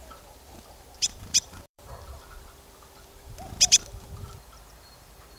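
Marsh tit calling: two pairs of short, sharp, high notes, the first pair about a second in and the second about four seconds in.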